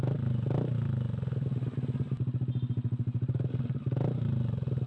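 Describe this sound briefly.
Yamaha Aerox 155 scooter's single-cylinder engine running through an F2Racing CL M stainless aftermarket exhaust.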